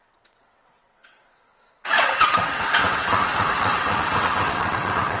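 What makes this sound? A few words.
motorcycle engine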